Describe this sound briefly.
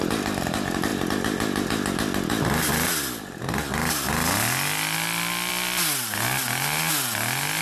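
Two-stroke chainsaw engine running.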